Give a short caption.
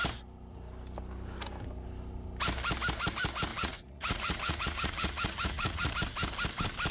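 Airsoft electric gun firing full-auto in long bursts, rapid clacks over a steady motor whine.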